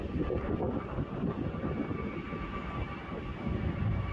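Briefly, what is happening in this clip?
Frontier Airlines Airbus A320-family jet climbing out after takeoff: the loud rumble of its turbofan engines at takeoff power, with a steady high whine that drops slightly in pitch as it pulls away.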